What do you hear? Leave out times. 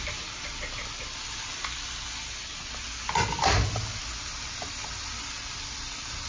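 Sliced garlic is knocked out of a bowl into a skillet of frying corn and black beans.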